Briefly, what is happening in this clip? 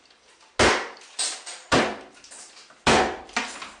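Shower wall being smashed from inside.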